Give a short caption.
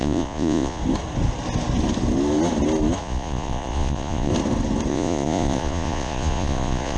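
Beta RR enduro motorcycle's engine heard from the rider's helmet, revving up and down as the throttle opens and closes.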